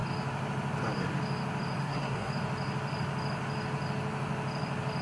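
A cricket chirping, a high short chirp about three times a second, with a brief pause about half a second in, over a steady low hum.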